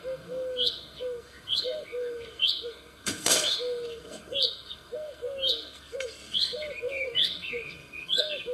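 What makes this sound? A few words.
arrow impact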